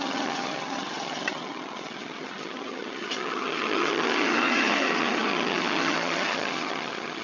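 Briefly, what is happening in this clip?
A motor vehicle passing.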